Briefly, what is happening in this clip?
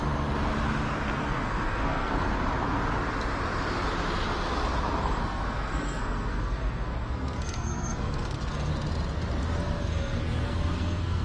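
Road traffic on a city street: vehicle engines running and tyres hissing past in a continuous wash.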